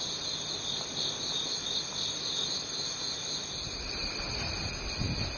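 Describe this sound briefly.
Night chorus of crickets and other insects: a steady high-pitched trilling with a pulsing beat.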